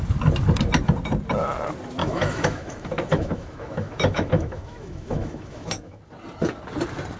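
Irregular metallic clicks, clinks and rattles of steel being handled and worked in an old cast-iron vise, with a brief lull near the end.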